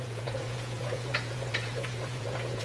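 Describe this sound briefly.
Chopped garlic sizzling in hot oil in a wok, with irregular crackling pops and a wooden spatula stirring and scraping against the pan, over a steady low hum.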